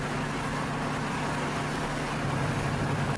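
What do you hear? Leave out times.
Pickup truck engine hum and road noise heard from inside the cab while driving.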